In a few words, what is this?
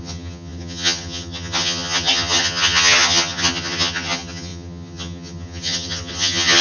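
card pack wrapper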